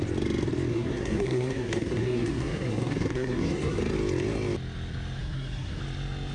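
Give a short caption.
ATV engine working hard over rough, rocky ground, its revs rising and falling with the throttle.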